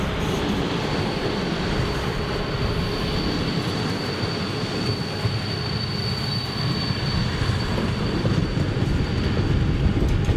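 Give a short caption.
Passenger train of old green coaches rolling past close by.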